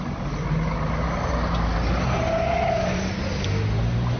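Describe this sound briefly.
Supercar engines pulling away from a junction.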